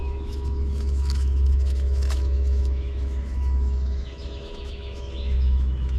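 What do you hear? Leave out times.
Woodland ambience: small birds chirping now and then over a steady low rumble, with scattered light clicks and rustles from hands working paracord around wooden sticks.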